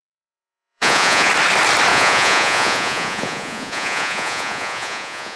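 Audience applause, cutting in about a second in and dying away toward the end.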